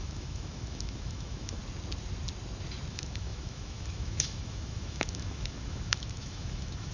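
Wood campfire in a fire stand crackling, with scattered sharp pops, a few of them louder, over a steady low rumble.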